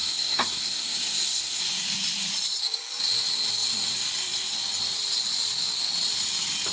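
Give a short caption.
Handheld electric power tool running steadily against a concrete hollow-block wall, cutting or drilling for the electrical wiring; its low note wavers as it bites into the block.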